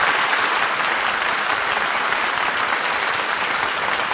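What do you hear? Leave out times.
Studio audience applauding.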